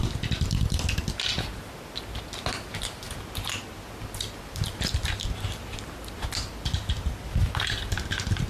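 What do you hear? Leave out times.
Close-miked ASMR handling sounds.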